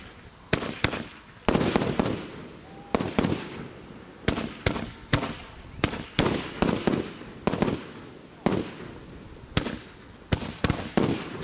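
A ground-set firework tube firing a rapid, irregular string of loud bangs, roughly two a second, each with a brief echoing tail.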